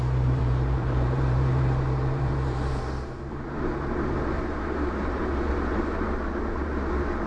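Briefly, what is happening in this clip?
BMW Z4 roadster's engine running while driving, at fairly steady revs over road and wind noise.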